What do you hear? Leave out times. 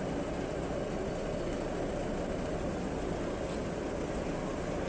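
Steady noise of motor vehicles close by.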